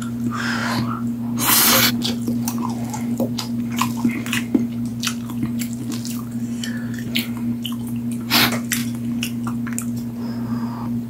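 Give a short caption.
Close-up mouth sounds of a person eating bibim-myeon (spicy mixed noodles): steady wet chewing with small smacks.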